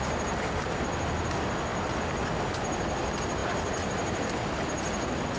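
Steady outdoor hiss with a thin, high insect buzz that comes and goes, and scattered light clicks.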